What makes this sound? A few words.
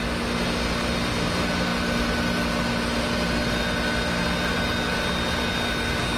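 CNC router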